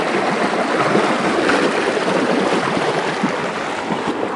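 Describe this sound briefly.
Shallow, rocky creek water running and trickling in a steady rush.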